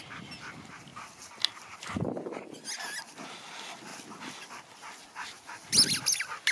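Dogs playing on grass, with two short dog vocal sounds, about two seconds in and a louder one about five and a half seconds in. The sound cuts off suddenly about six and a half seconds in.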